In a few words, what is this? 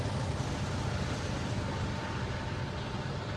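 freight train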